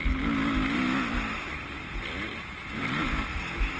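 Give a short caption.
Dirt bike engine running hard on a motocross track, its pitch rising and falling again and again as the rider opens and closes the throttle through the turns and jumps, with heavy low rumbling thumps on the on-board microphone.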